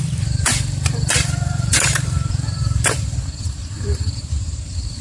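Sharp knocks, about one every two-thirds of a second, stopping about three seconds in, over a steady high insect drone and a low rumble.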